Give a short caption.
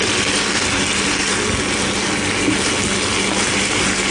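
Sliced carrots and green peppers sizzling steadily in a non-stick frying pan with oyster sauce, over a faint steady low hum.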